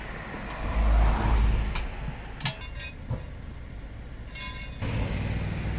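A pneumatic impact wrench working on the trailer wheel's nuts in short rattling bursts, twice, over a running engine and road traffic; a heavy vehicle rumbles past about half a second in.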